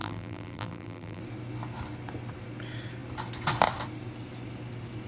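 Light metallic clicks and clinks of brass clock-movement plates and wheels being handled, about half a dozen scattered taps, the loudest a quick double clink about two-thirds of the way in, over a steady low hum.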